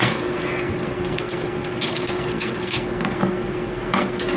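Plastic model-kit runners clicking and clacking against each other and the cardboard box as they are handled and lifted out, in irregular light taps with a small cluster about two seconds in.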